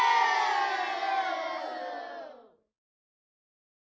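A group of voices cheering together in one long drawn-out shout. It slides down in pitch and fades, then cuts off abruptly into silence a little under three seconds in.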